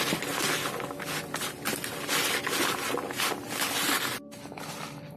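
Hands stirring and tossing diced raw young papaya cubes in a plastic colander: a busy run of soft clicks and rustles of the wet cubes knocking together and against the plastic, stopping abruptly about four and a half seconds in.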